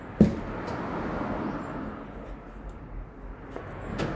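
A single knock as the tyre is handled on the tyre changer. Then low workshop noise, and right at the end a hiss of compressed air starts.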